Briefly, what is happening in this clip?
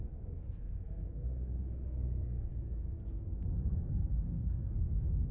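Car cabin noise while driving.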